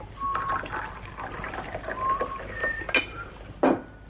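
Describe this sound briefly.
Liquid poured from a china pot into a cup, with about five sharp clinks and knocks of crockery being handled and set down.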